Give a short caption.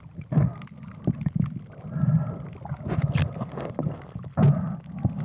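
Muffled underwater noise picked up by a camera submerged in the sea: a constant low rumble of moving water with scattered clicks and knocks.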